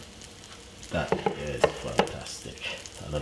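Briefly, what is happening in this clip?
Food sizzling in a frying pan: a steady low crackling hiss.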